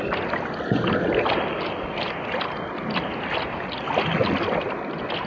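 Kayak paddling on a riffling creek: a double-bladed paddle dipping and dripping over rushing water around the hull of a Dagger Katana 10.4, with a sharp knock about half a second in.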